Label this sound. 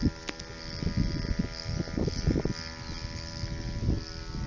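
model airplane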